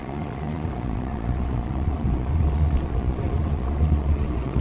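Steady road-traffic noise of a busy street: a continuous low rumble of passing vehicles.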